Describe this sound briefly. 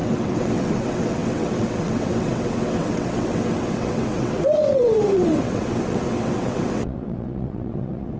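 Steady room hiss with a few sharp, light clicks of small plastic toy parts being handled and set in place.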